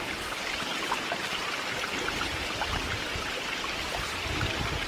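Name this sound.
stream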